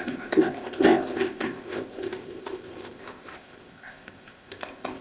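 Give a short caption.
Experimental noise performance: irregular scraping, rubbing and clicking of objects, likely on a prepared zither.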